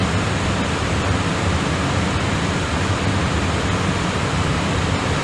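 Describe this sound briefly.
Steady rushing noise of air and engines inside a Boeing airliner's flight deck in flight.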